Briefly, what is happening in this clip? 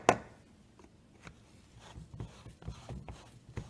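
Handling noises.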